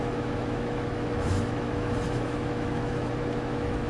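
A low, steady hum holding a faint constant tone. Faint brief whirring noises come about one and a half and two seconds in.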